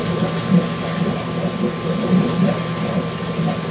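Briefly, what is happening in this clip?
Reef aquarium equipment running: a steady pump hum with the churn of circulating water.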